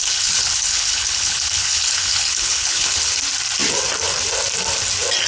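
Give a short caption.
Potato, onion and pumpkin peel sizzling in hot mustard oil in a kadhai: a steady crackling fry.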